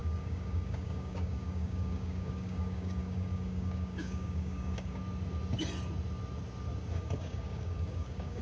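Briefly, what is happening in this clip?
Cabin noise of a Bombardier CRJ900 on the ground with its turbofan engines running at low power. It is a steady low rumble with a steady whine over it, and a few faint clicks and knocks.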